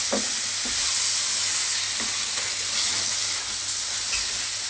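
A steel spatula stirring a thick potato and soya-chunk curry in a kadhai over a steady sizzle, with a few short knocks of the spatula against the pan.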